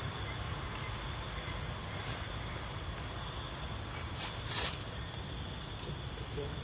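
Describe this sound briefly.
Steady chorus of forest insects, a high, rapidly pulsing trill that runs on without a break, with a few faint clicks.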